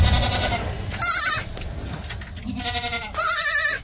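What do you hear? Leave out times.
Young goats bleating again and again, about ten short quavering calls.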